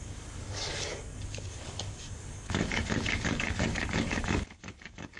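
Bow drill with a bamboo tube bit grinding into soapstone: a fast, even scraping rasp, several strokes a second, starting about two and a half seconds in, loud for about two seconds and then fainter.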